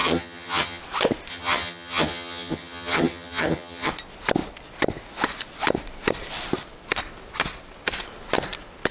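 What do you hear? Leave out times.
A hatchet chopping a thin wooden board held upright on a log, splitting it into blocks and slats.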